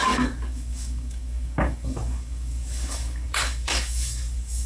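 A few short, soft knocks and taps of objects being handled and set down by hand, spaced a second or more apart, over a steady low hum.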